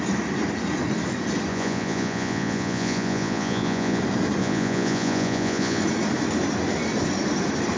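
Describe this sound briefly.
Florida East Coast freight cars rolling slowly past on the rails, with steady wheel rumble and clicks over the rail joints.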